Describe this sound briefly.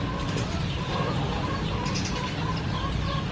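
Shredded mango being squeezed and kneaded by hand in a stainless-steel bowl, with soft wet squishing and small clicks.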